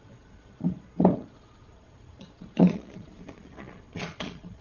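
A few short, sudden knocks and scrapes of small objects being handled on a tabletop, four or five in all, with the sharpest near the middle and a quick pair near the end.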